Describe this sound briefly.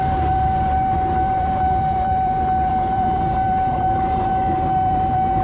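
Railroad level-crossing warning alarm sounding one steady high tone while a passenger train rumbles past.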